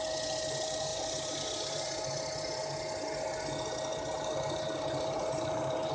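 Electric leaf blower-vacuum running steadily as a workshop dust extractor, sucking air through a flexible plastic hose. It gives a constant whine over a rush of air.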